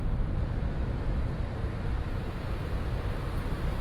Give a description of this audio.
Next to the restaurant, Sound of thunder, traffic sound